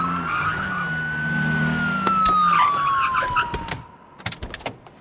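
Police car siren wailing in one long cycle: the pitch rises quickly, holds, then falls slowly away. A few sharp knocks follow near the end.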